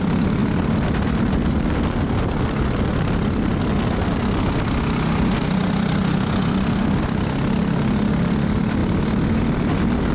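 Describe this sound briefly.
Racing go-kart's single-cylinder four-stroke engine running hard on track, its pitch rising and falling with the corners and straights.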